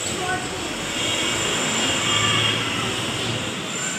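A low engine drone from a passing vehicle, swelling about a second in and easing off near the end.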